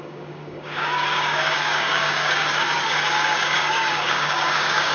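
Crowd applause with some cheering, coming in about a second in and cutting off abruptly at the end, like an edited-in applause effect.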